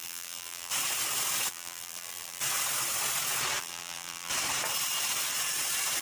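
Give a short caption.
Homemade band sawmill running steadily, its band blade ripping lengthwise through a log while the machine's drive engine runs.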